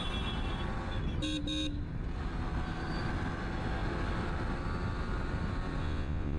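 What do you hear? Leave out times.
Yamaha RX135 single-cylinder two-stroke motorcycle engine running under way, with steady road and wind noise.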